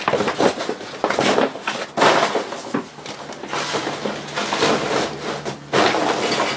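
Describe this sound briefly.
Garage junk and boxes being broken down and crushed by hand for trash bags.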